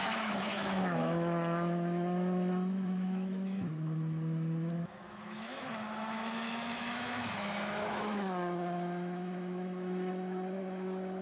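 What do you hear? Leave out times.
Skoda Fabia R5 rally car's 1.6-litre turbocharged four-cylinder engine running hard on a stage. Its pitch holds level and steps down and back up with gear changes.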